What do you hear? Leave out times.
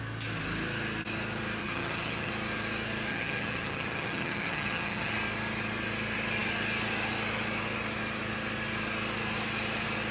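Pressure washer starting up and running with a foam cannon on the gun: a steady motor-and-pump hum under the hiss of the spray as snow foam is sprayed onto the car.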